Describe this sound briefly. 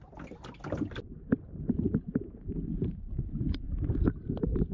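Knocks and water noise.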